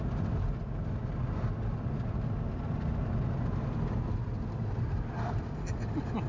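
Steady low road and engine rumble inside the cabin of a moving car, starting abruptly just after the beginning.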